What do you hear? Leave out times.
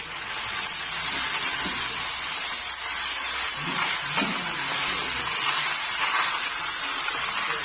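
Marinated mutton pieces sizzling steadily in hot mustard oil in a kadai. A spatula scrapes and turns the meat now and then.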